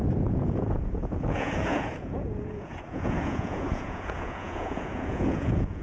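Wind buffeting the camera's microphone while moving down a snowy slope, mixed with the hiss of a snowboard sliding over snow. A brief, brighter hiss comes about one and a half seconds in.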